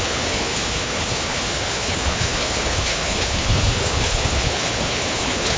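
A cotton sock soaked in insect repellent rubbing back and forth over a hazy plastic headlight lens, wiping off the oxidised film.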